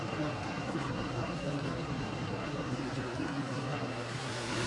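Jet boat's inboard engine running steadily, heard from inside the open cabin, with a faint high whine above it. About four and a half seconds in, the engine grows louder as the driver works the throttle, and a rush of water spray joins it as the boat runs into rapids.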